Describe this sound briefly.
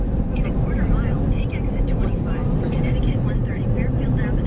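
Steady low rumble of a car driving, heard from inside the cabin: engine and road noise, with faint voices in the background.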